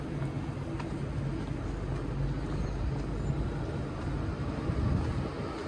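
Steady low rumble of a running passenger train (Vectron locomotive hauling IC1 coaches), with a steady hum underneath and a faint click or two.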